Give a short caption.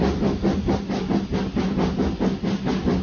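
GWR Manor-class 4-6-0 No. 7822 Foxcote Manor working a train, its exhaust beating in a fast, even rhythm over a steady hiss of steam and the running noise of the train.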